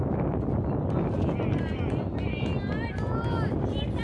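Spectators and players at a youth baseball game calling out. High voices rise and fall from a little under two seconds in, over a steady low background rumble.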